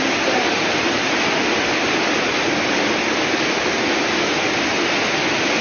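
Strong wind and rain, a steady loud rushing noise with no let-up.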